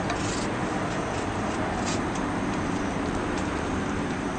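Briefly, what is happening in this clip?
Steady background noise, like distant traffic.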